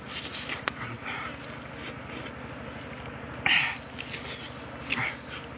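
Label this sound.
eating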